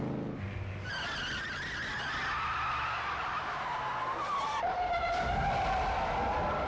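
A car engine passes at the start. Then come long tire screeches: a slowly falling squeal that breaks off about four and a half seconds in, followed at once by a second, steadier screech.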